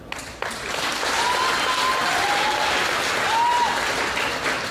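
Crowd applauding, starting with a few sharp claps about half a second in and swelling, with a few short whistles over it. It fades near the end.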